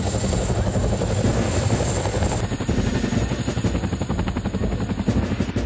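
CH-47 Chinook tandem-rotor helicopter running, its rotor blades chopping in a fast steady beat.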